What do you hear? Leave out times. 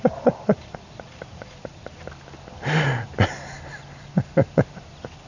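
Laughter: a quick run of about eight short, even "ha" bursts.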